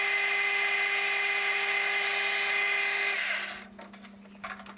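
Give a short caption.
Metal lathe drilling a 9 mm hole into the centre of a spinning metal bar, with the drill fed from the tailstock. It makes a loud, steady machining whine with a high ringing tone.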